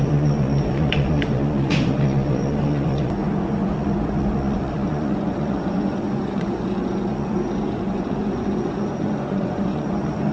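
Steady low electrical hum of a kitchen appliance, with a faint high whine above it. A few light clicks of a fork against the plastic tray come about a half to one and a half seconds in.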